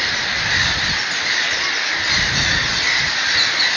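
Outdoor ambience of many birds calling at once: a steady hiss of distant calls with short high chirps dropping in pitch scattered throughout.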